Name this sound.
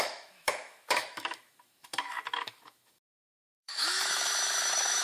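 drill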